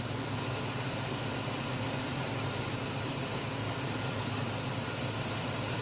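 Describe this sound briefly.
Newly rebuilt engine of a 1999 Chevrolet Silverado 1500 idling steadily, with a thin steady whine above it. The sound is heard from over the open engine bay.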